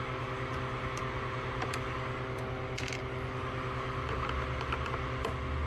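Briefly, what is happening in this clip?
Scattered small clicks and taps of a screwdriver and hands working screws and the plastic engine shroud, over a steady background hum.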